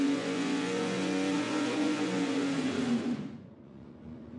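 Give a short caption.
Engine on a dynamometer under wide-open-throttle load during a power pull, fitted with solid roller lifters on a hydraulic roller camshaft.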